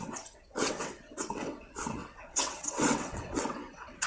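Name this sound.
eating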